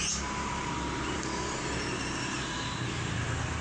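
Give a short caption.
Handmade 1/10-scale RC Hino 700 6x4 truck driving over concrete, its drive giving a low steady hum that swells and fades. A thin high tone comes and goes, and there are three sharp knocks.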